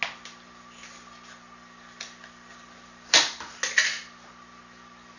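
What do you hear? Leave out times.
Hands kneading and rolling Play-Doh at a table: scattered short rustles and knocks.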